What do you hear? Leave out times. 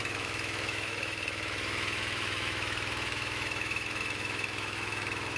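Small 5.5 hp single-cylinder petrol engine running at a steady speed, driving a horizontal pellet-making machine.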